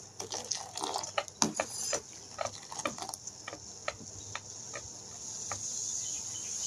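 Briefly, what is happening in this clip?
Steel ladle scooping milk tea and pouring it back into a stainless steel pot to froth it: repeated clinks of ladle on the pot rim and sides, between splashing pours of liquid.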